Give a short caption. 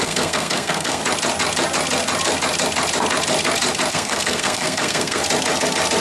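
CNY E900 computerized embroidery machine running a test stitch-out with its covers off, the needle bar pounding in a fast, even rhythm as the hoop steps the design along.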